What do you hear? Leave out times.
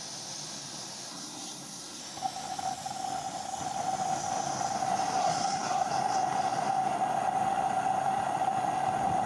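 A paraffin-heated Philips MP 1002 CA Stirling engine generating set being started.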